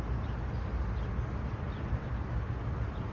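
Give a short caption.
Steady outdoor ambience of a car idling, with faint bird chirps now and then.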